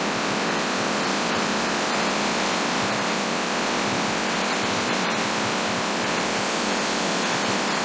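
Laminar flow hood blower running, a steady, even rush of air being forced through its filter.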